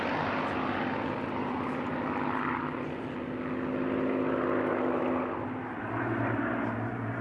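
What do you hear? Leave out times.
Four Supermarine Spitfires' Rolls-Royce Merlin V12 piston engines droning in a formation flypast.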